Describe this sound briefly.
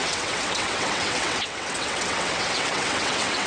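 Steady rain falling, a dense even hiss dotted with many small drop ticks.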